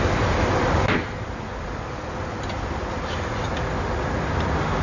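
The lid of a steel barrel grill shut with a single sharp metal bang about a second in, over a steady background hiss, followed by a few faint clicks.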